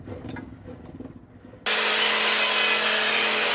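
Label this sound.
table saw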